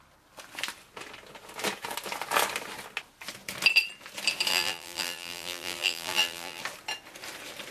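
Frozen mixed seafood (shrimp, squid, mussels) tipped out of a plastic bag onto a ceramic plate: the bag crinkles while the frozen pieces clatter and clink on the plate, then it stops, with one light click near the end.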